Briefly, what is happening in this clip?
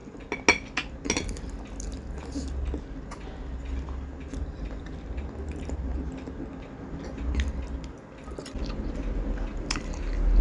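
Close-up mouth sounds of eating: chewing and biting on a half-boiled egg and spicy instant noodles, with scattered sharp clicks of chopsticks against a ceramic plate.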